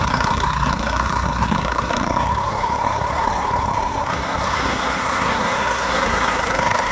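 Homemade scroll saw driven by a 775 DC motor running steadily, its reciprocating blade cutting through a PVC wiring channel. The tone grows brighter about four seconds in. The builder finds this 775 motor short of speed and torque.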